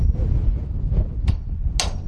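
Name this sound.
hammer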